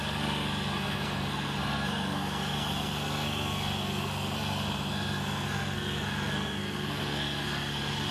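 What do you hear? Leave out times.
Portable generator engine running steadily, mixed with the motor of a Harbor Freight dual-action polisher buffing car paint through an orange foam pad. The sound stays steady, with a low engine drone and a thin high whine.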